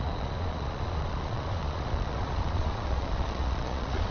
中山紀念林, Kinmen County - in the Park
in the woods, the wind, Traffic Sound, Aircraft flying through
Zoom H2n MS +XY